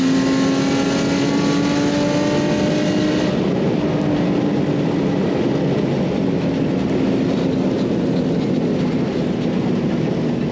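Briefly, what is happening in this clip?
Nissan 370Z's 3.7-litre V6 exhaust under way on the road.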